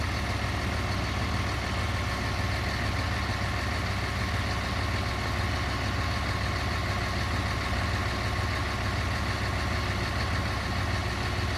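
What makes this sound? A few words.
diesel train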